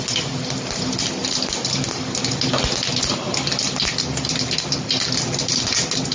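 Tempering of mustard seeds, cumin and dried red chillies sizzling in a little hot oil in a kadai over a low flame, with many small sharp crackles and pops.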